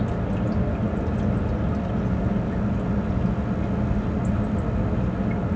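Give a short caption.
Reef aquarium running: a steady trickle of moving water over a low electrical hum from the tank's pump, with scattered faint ticks.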